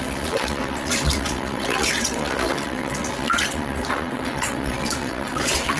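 Bathwater in a plastic infant tub splashing and dripping in small, irregular bursts as a hand washes a baby.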